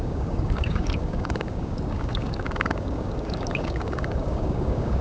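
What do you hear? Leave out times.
European robin bathing in a shallow rock pool: short, irregular splashes and flicks of water as it dips and shakes its wings, over a steady low rushing background.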